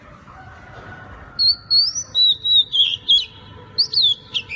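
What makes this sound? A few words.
magpie-robin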